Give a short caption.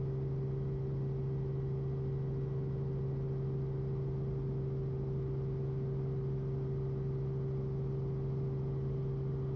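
Robinson R44 helicopter's six-cylinder Lycoming piston engine running on the ground before lift-off, a loud, unchanging drone.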